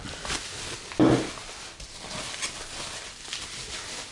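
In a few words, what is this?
bubble wrap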